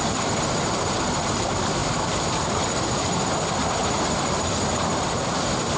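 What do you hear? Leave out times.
Steady rushing of a swollen, fast-flowing muddy river, an even wash of water noise.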